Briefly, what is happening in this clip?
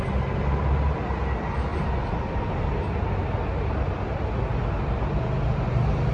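Electric passenger trains rolling along the tracks of a rail yard: a steady rumble of wheels on rails with a wash of city traffic noise.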